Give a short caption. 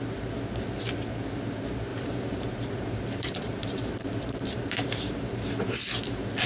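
Scattered light clicks and taps of small metal switch parts being handled and fitted by hand.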